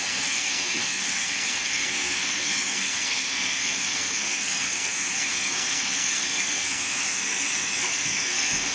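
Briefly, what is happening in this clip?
Water running steadily into a bathtub, an even, loud hiss that does not change.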